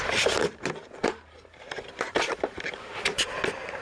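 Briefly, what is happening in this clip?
Camera handling noise: a string of sharp, separate clicks and knocks.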